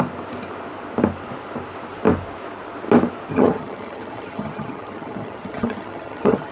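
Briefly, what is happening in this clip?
Dull knocks, about seven spaced unevenly, as a vase is handled and shifted on a tabletop while the tissue-paper flower in it is adjusted.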